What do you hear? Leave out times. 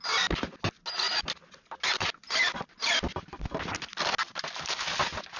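Cordless drill-driver running in short repeated bursts, driving screws into a wooden frame, with a thin high whine in some bursts.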